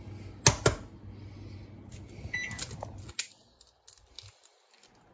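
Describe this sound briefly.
Sharp knocks of eggs and eggshell against a stainless steel bowl and a glass dish while eggs are separated by hand.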